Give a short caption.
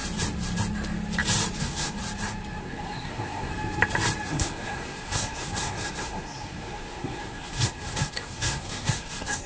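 Stone roller grinding chocolate biscuits on a flat stone slab (shil-nora): repeated gritty scraping and rubbing.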